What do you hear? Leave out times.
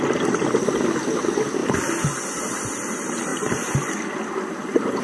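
Scuba diver breathing underwater through a demand regulator.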